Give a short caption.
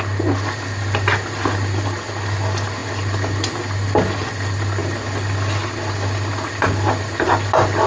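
Chili sauce simmering and bubbling in a frying pan.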